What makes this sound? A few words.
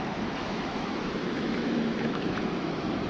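ocean surf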